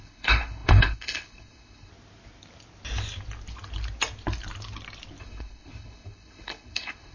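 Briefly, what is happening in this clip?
Table eating sounds: soft chewing of spicy glass noodles and tortilla pizza, broken by a few sharp knocks of bowls and utensils on the table.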